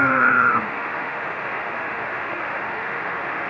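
Steady hiss of band noise from an HF ham radio receiver tuned to a 40-metre single-sideband signal, limited to the narrow voice bandwidth. Near the start there is a brief drawn-out "uhh" from the distant operator's voice.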